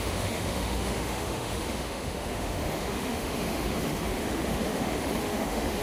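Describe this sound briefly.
The Aare river running very high and fast: a steady rush of turbulent water.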